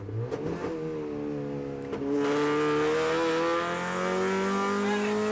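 Opel Astra GSi rally car's engine heard from inside the cabin, revs falling off the throttle through the chicane. About two and a half seconds in it goes to full throttle, louder, with the revs climbing steadily as it accelerates down the straight.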